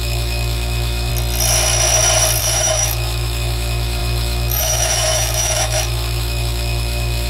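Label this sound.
bench grinder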